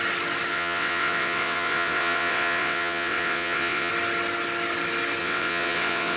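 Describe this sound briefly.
7.5 kW three-phase hammer mill and its transport fan running steadily, with a whine of several fixed tones over a rushing noise.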